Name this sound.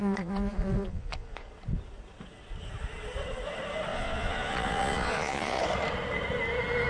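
wasp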